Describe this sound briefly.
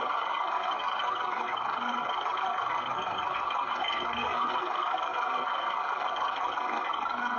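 Steady mechanical running and rattling, like a small motor.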